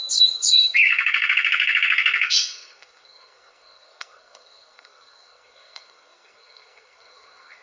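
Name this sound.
songbird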